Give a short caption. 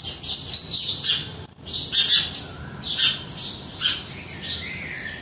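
Small birds chirping.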